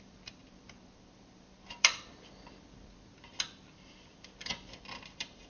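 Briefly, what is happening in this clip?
Hands handling a wire and a small steel spring terminal on the Philips EE2000 kit's plastic chassis: scattered small clicks and light rustles at irregular intervals over near silence.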